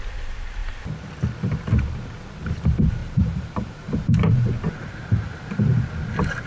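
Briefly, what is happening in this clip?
Irregular dull thumps and knocks on a plastic sit-on-top fishing kayak as catch and gear are handled on board.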